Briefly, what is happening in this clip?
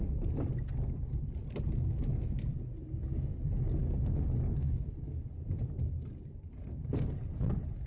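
A car driving over wet, rough road, heard from inside the cabin: a steady low rumble of engine and tyres, broken by occasional short knocks and rattles.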